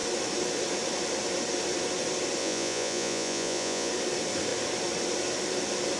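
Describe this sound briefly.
Large fan on a homemade soldering station running steadily: a loud, even rush of air with a faint steady hum through it.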